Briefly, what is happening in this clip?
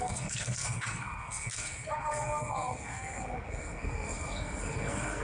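Road traffic ambience.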